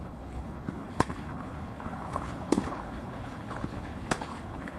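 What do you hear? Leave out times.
Tennis ball struck by rackets in a steady rally.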